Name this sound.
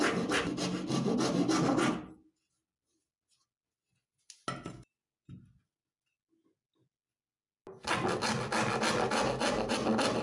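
rasp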